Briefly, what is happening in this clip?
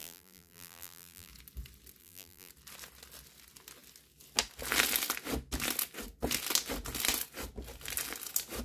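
Bingsu bead slime being stretched, folded and squeezed by hand, its beads giving a crisp crackling and crunching.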